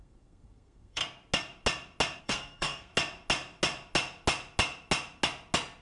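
Hammer blows on metal: a steady run of about three sharp strikes a second, each with a short metallic ring. They begin about a second in and break off briefly near the end.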